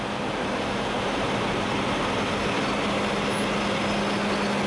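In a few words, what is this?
engine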